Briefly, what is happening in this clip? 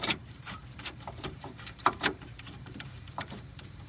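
Hand tools clicking and tapping on metal while disconnecting a radiator.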